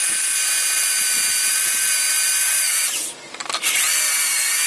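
Electric drill running with a 9/32-inch bit boring into a hardened steel shaft: a steady high motor whine that stops briefly about three seconds in, then starts again.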